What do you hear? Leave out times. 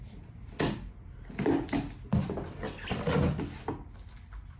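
Cardboard shipping box being handled: its flaps are folded and the box is shifted on the table, giving a few sharp knocks and short rustling scrapes of cardboard.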